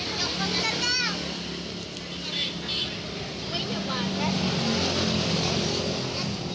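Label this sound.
vehicle engine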